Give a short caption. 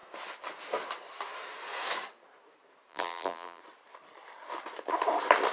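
Polystyrene foam packing blocks and a cardboard TV box being handled: irregular crackling, squeaking and scraping, with a few sharp knocks as the pieces are pulled out and set down.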